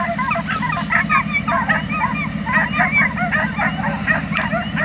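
A pack of hounds baying on a running coyote: many short, overlapping barks, several a second, over a low steady hum.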